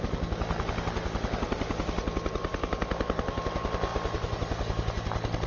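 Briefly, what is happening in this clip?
Helicopter sound, steady rotor chop over a low engine drone, added to the broadcast by the channel rather than picked up live.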